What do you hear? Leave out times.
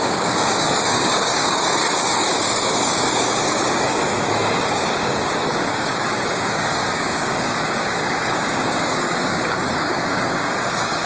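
Steady rushing and splashing of floodwater as cars drive through a flooded street, tyres throwing up spray.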